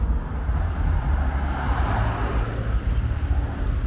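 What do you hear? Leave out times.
Road traffic: cars and a van passing one after another along a busy city road, over a steady low rumble.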